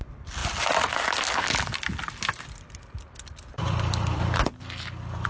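Car tyre rolling over brittle objects and crushing them: a dense run of cracks and crackles lasting about two seconds. Later a car engine runs steadily, with one sharp snap, then continues more faintly.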